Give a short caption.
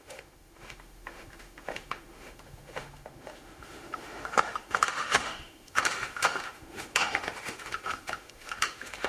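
Scattered clicks, taps and light metal clatter of a charger's metal case and circuit board being handled and screwed back together with a screwdriver.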